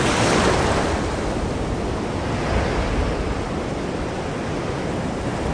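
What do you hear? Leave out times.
Ocean surf.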